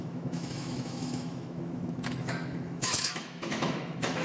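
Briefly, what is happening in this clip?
Wire-feed (MIG) arc welding on a square steel column.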